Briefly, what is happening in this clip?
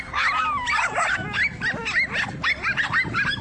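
Several dogs barking and yelping without pause, their calls overlapping.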